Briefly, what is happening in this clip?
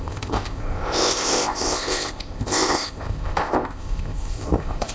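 Close-miked eating sounds: a person chewing with wet mouth clicks and loudly slurping spicy ramen broth.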